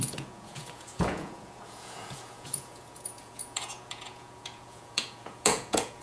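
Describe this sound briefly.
Shotgun receiver, tools and a claw hammer being handled and set down on a rubber bench mat: scattered sharp metallic knocks and clicks.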